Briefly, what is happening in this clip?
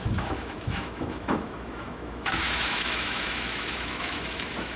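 Swedish pancake frying in butter in a non-stick pan, sizzling.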